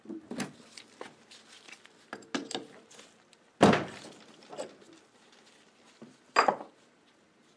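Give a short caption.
Scattered metal clinks and knocks of hand tools and loose bolts being handled and set down on the floor while a Model A starter drive is unbolted.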